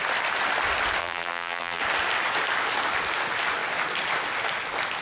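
Audience applauding, a dense patter of many hands clapping that eases off slightly near the end.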